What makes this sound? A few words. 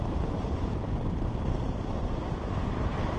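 rally car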